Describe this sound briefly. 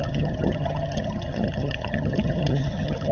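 Underwater sound of a scuba diver breathing through a regulator, recorded on the camera: gurgling, bubbling exhalations over a steady rumble.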